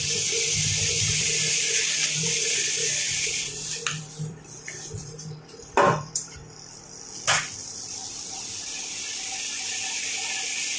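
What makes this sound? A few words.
frying food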